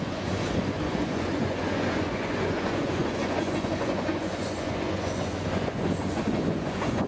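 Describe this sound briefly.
Cars of a long freight train rolling past: a steady noise of steel wheels running on the rails.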